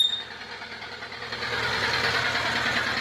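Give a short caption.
6-inch scale Little Samson miniature steam traction engine working hard up a steep hill, its exhaust chuffing in steady, rapid beats.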